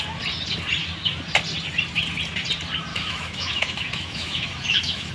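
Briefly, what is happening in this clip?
Small birds chirping rapidly and continuously.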